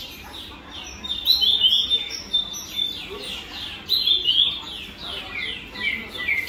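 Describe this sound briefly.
Several caged songbirds chirping together.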